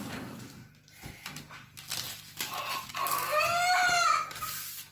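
A young child making a high-pitched vocal noise while breathing in deeply, a drawn-out sound that rises and then falls in pitch, starting about three seconds in and lasting under two seconds. Before it there is only faint rustling and clicking of hands handling stickers.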